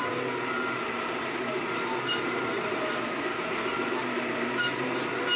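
John Deere 5090E tractor's diesel engine running steadily under way, heard from inside the closed cab, with a few short clicks.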